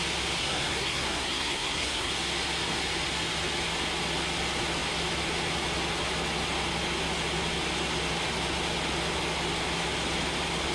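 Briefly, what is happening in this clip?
Large log band saw running and cutting lengthwise through a thick mahogany log.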